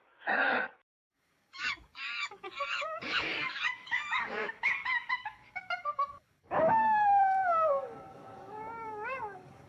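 A sheep bleats twice. Then comes a run of rapid chattering and hooting calls from chimpanzees. From about halfway, several long howls slide down in pitch.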